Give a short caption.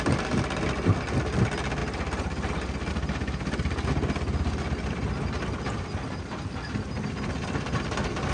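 Stone jaw crusher running with a continuous mechanical din, broken by two spells of rapid knocking and cracking as rock is crushed between its jaws.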